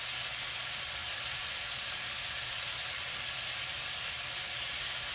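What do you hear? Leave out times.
Drumstick pieces frying in hot vegetable ghee in a pan, a steady even sizzle.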